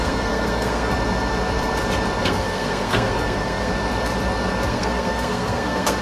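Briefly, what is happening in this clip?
Steady fan or blower noise from workbench equipment.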